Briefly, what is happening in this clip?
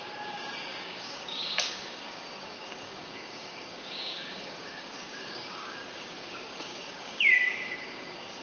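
Forest ambience.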